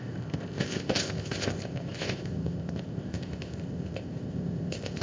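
Combos snack bag crinkling in a few short rustles, mostly in the first couple of seconds and again near the end.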